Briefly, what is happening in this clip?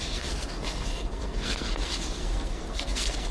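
Paper crinkling and rustling as a folded sheet is unfolded and handled.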